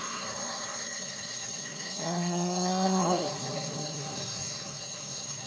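Asian elephant giving one drawn-out, pitched call lasting about a second, starting a little after one and a half seconds in. A steady high drone of insects runs underneath.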